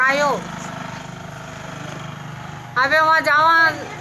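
A woman's voice in short bursts at the start and near the end, with a steady low engine hum underneath that is heard on its own for about two seconds in between.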